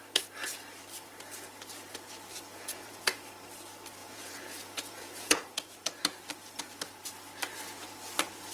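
Hands rounding a soft ball of pizza dough on a floured surface: irregular soft pats and taps of the dough and fingers against the surface, a few sharper than the rest, over a faint steady low hum.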